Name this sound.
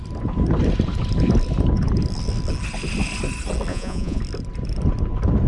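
wind noise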